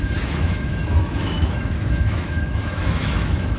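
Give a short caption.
Double-stack container freight cars rolling past at close range: a steady low rumble with irregular clicks of wheels over the rail joints, and a thin steady high whine running through it.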